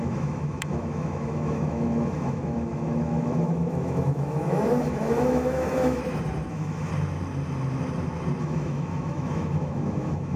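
Drift car engine heard on board, running through corners with the revs rising and falling, busiest and loudest around the middle. A single sharp click about half a second in.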